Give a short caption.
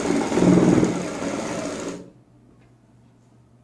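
Sewing machine stitching a waistband seam through cotton fabric in two runs.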